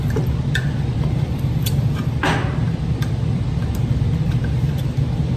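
Small clicks and taps of a metal can of wood stain being handled and worked open by hand, with one sharper click about two and a half seconds in. A steady low hum runs underneath.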